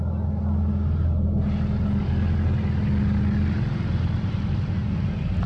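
A motor engine running steadily with a low hum, a little louder from about half a second in.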